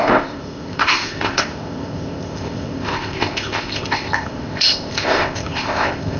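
Metal utensil scooping baked rhubarb crumble from the baking dish and setting it on a plate: a few sharp clinks and scrapes against the dishes, the loudest near the start and about four and a half seconds in.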